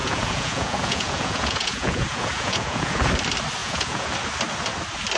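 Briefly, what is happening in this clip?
Wind buffeting the microphone and water rushing along the hulls of a Dragonfly 28 trimaran sailing fast, a steady rushing noise with a few scattered short ticks.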